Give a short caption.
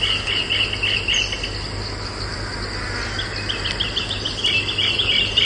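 Insects chirping outdoors.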